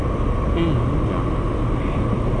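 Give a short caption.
A steady, loud machine drone with a constant hum over low rumbling noise, never letting up.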